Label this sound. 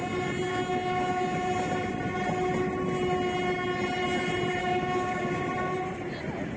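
train horn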